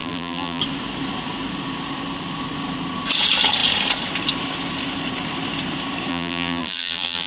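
Carrot vadas deep-frying in a pan of hot oil: a steady sizzle, swelling louder twice, about three seconds in and again about six and a half seconds in.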